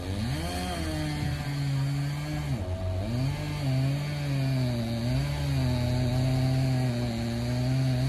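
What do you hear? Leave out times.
Chainsaw running at high revs, its pitch swinging up and down over and over as it cuts into a log.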